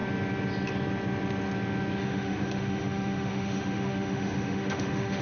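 A steady machine hum with several fixed tones, with a few light metal clinks of a ladle near the end as chickpea curry is ladled into a bowl.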